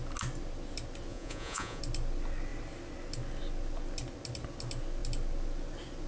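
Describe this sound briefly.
Computer mouse buttons clicking now and then, about seven sharp clicks spread out, over a faint steady hum.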